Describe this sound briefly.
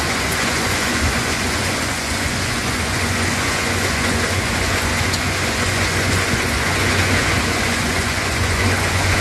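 Steady rain falling, an even hiss of drops.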